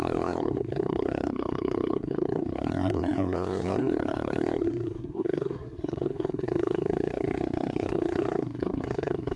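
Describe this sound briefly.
Dirt bike engine running under load while riding, its pitch rising and falling as the throttle is opened and closed. The note dips briefly a couple of times when the throttle is shut.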